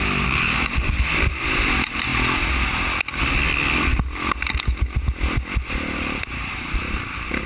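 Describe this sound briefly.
Dirt bike engine revving hard and easing off over and over, its pitch rising and falling through the gears, heard from the rider's helmet over a steady rumble of wind and track noise.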